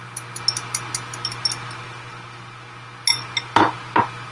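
A metal utensil clinking quickly against a glass mixing bowl as the wet ingredients are whisked. Near the end come two louder knocks in quick succession.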